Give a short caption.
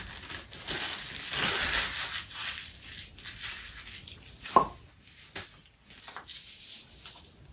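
Clear plastic shrink-wrap being torn and peeled off a hardcover book.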